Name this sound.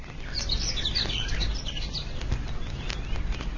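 songbird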